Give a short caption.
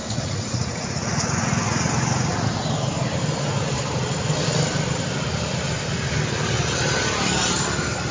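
Street traffic of motor scooters and cars passing close by, each pass swelling and fading.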